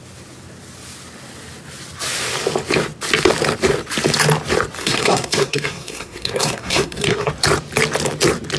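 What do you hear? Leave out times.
Slime squeezed and pressed by hand: dense runs of sticky crackling and popping clicks.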